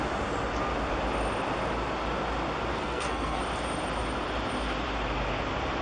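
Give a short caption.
Steady background noise: an even rush with a low rumble underneath and a few faint gliding whines, level throughout.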